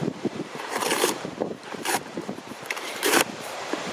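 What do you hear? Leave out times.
A husky ripping open a cardboard box with its teeth and paw: a run of crackling rips and scrapes of cardboard and paper.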